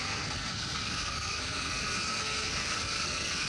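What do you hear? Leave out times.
Motorcycle engine running steadily while riding along a dirt track, an even rumble with a steady high whine over it.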